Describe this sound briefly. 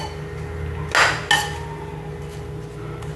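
Metal spoon knocking against a ceramic bowl while stirring a thick, moist mixture.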